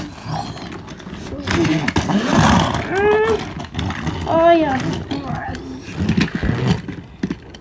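Plastic toy trains and track being handled: scattered clicks and knocks, with two short vocal sounds near the middle.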